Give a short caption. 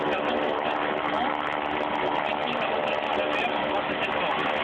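Sécurité Civile Eurocopter EC145 rescue helicopter hovering, its turbines and rotor running steadily with a constant hum.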